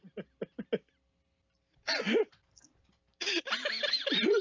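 Men laughing: a quick run of short laughing pulses, a pause of about a second, then more laughter near the end.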